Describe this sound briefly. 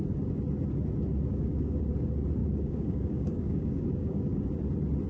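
Steady low rumble of an Airbus A320 airliner in flight, heard inside the passenger cabin: engine and airflow noise.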